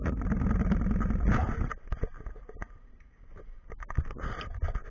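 Loud handling noise from a small camera being picked up from the table: rumbling and scraping against its microphone, with repeated knocks. It cuts off suddenly as the recording stops.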